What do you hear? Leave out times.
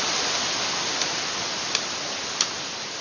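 Steady rushing of a waterfall and river rapids, its loudness stepping up and down abruptly several times.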